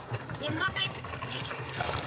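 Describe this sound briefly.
Shallow river water running and trickling over the stony bed, with a few splashes.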